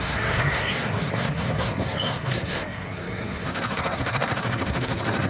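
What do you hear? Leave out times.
Hand sanding the edge of a fiberglass door: quick back-and-forth rubbing strokes in several spells with short pauses.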